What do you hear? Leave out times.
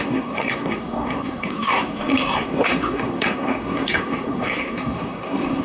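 Close-miked eating sounds.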